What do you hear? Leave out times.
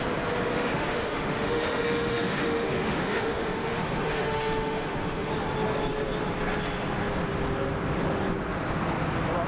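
Jet engines of a Boeing 777-300ER (GE90 turbofans) on final approach.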